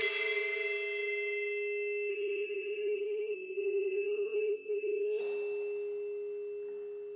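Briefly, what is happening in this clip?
Gamelan-style metallophone with tube resonators.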